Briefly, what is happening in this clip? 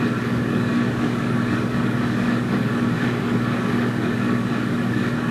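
Steady electrical hum with a hiss, as from a running kitchen appliance, flat in level throughout.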